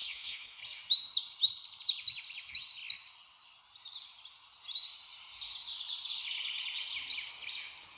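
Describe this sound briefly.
Birds chirping and trilling in a busy chorus of high, rapid calls that swell and fade in waves.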